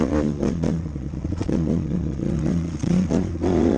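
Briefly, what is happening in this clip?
Honda CRF250R's 250 cc single-cylinder four-stroke engine being ridden hard, its revs rising and falling over and over with throttle and gear changes, with frequent knocks and rattling from the bike over rough ground.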